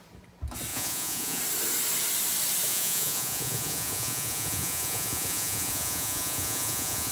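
Kitchen sink faucet turned on about half a second in and left running steadily, water pouring into the sink to flow-test a newly fitted drain.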